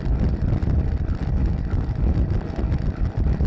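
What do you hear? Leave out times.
Wind buffeting the microphone of a camera mounted on a bicycle ridden at speed: a loud, unbroken low rumble.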